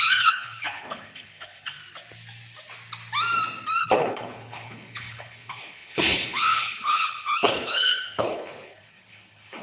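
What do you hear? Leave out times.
A baby monkey gives short, high squeaky chirps in quick clusters of two to four, several times over. Sharp knocks of billiard balls against each other and the plastic chair come in between.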